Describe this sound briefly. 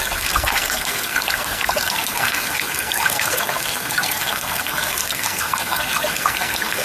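A steady hiss like trickling water.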